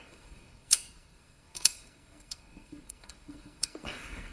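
Steel gears in a Minneapolis-Moline 445 tractor gearbox clicking and clinking as a sliding gear is worked by hand along the shaft to push a snap ring into place: two sharp metallic clicks about a second apart, then a few lighter ticks.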